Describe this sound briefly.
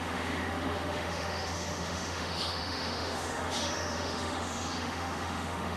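Outdoor ambience of small birds chirping over a steady background hiss.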